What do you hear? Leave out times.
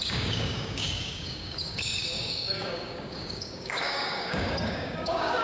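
Basketball game in a large echoing sports hall: the ball bouncing on the court floor, sneakers squeaking, and players calling out.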